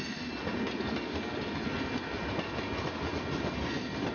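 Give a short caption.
Empty open-top gondola cars of a freight train rolling past close by: a steady loud noise of steel wheels on rail, with a few sharp knocks and faint thin high squealing tones.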